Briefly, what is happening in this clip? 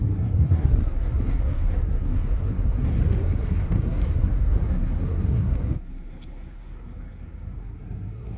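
Road noise inside a moving 2014 Honda CR-V's cabin, a steady low rumble.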